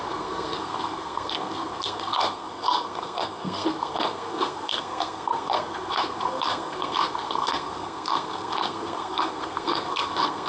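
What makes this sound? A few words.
chewing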